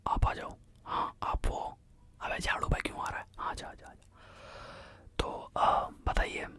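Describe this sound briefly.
A man whispering close to the microphone, in short soft phrases with breathy pauses.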